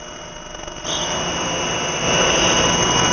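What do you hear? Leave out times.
F.P.T. Ronin boring mill's multi-axis head drilling dowel holes with a through-coolant drill, run at half speed and feed for the hard material.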